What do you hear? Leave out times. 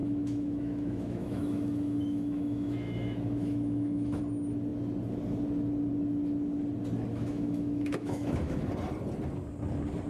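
Ex-Eidan 3000 series electric train standing at a station, its onboard equipment giving a steady hum with one strong constant tone.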